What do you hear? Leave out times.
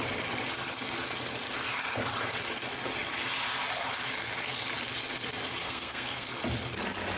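Marinated chicken sizzling as it is fried down in oil and spices in a pan, with a spatula knocking against the pan now and then.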